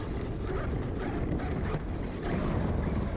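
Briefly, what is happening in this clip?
Traxxas E-Revo 2 RC monster truck driving fast over city pavement, heard from a camera mounted on the truck itself: constant tyre, drivetrain and chassis noise with many irregular knocks from bumps.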